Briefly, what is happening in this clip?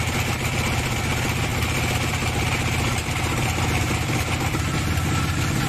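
Band sawmill's engine running steadily: a loud, even drone that holds the same speed throughout.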